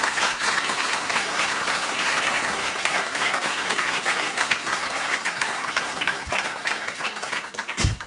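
Audience applauding: many hands clapping in a dense, steady patter that dies away near the end, where there is a short thump.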